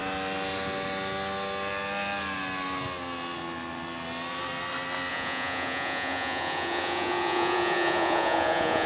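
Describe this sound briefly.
Saito 82 four-stroke glow engine of a radio-controlled Super Decathlon model airplane running in flight, turning a 13x6 propeller at high revs.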